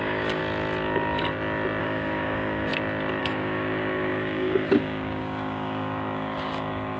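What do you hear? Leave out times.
Steady machine hum of many even tones, with a few sharp clicks and knocks as a plastic bait bucket is handled.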